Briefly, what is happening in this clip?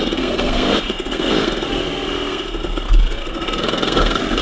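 KTM XC-W 300 TPI two-stroke dirt bike engine revving up and down as it climbs rough, rooty single track, with clatter and a few sharp knocks from the bike over roots and rocks.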